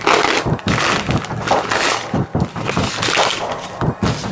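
Utility knife slicing into a plastic padded mailer, and the plastic crinkling in several short bursts as the envelope is opened and handled.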